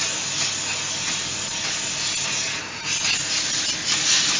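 Aerosol cooking-oil spray hissing steadily over the fish, with a brief break about two and a half seconds in before the spraying resumes.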